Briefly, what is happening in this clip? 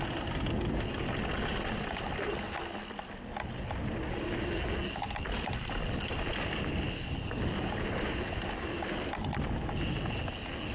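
Mountain bike riding over a dirt singletrack: tyres rolling on the dirt, with frequent clicks and knocks as the bike rattles over bumps.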